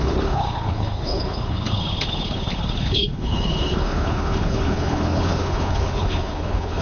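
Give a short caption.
Wind rushing over a lavalier microphone fitted in a rider's helmet and the rumble of a scooter riding through city traffic, with other vehicles' horns honking several times.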